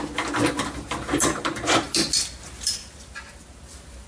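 Metal hand tools and engine parts clinking and knocking as they are handled, in irregular single strikes, several with a short metallic ring, dying away about three seconds in.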